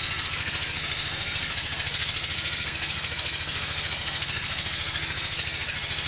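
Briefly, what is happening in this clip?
Sawmill log bandsaw running steadily as it cuts through a teak log, a loud continuous mechanical drone that holds unchanged throughout.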